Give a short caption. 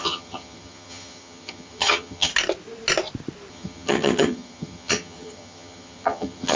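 Electric mixer grinder grinding raw prawns to a paste in a small steel jar. A few clicks and knocks come as the jar lid is handled.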